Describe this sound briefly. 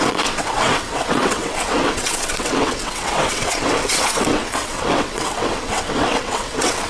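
Frosty white ice crackling and crunching as a crumbly block is handled and broken, with scattered sharp crackles.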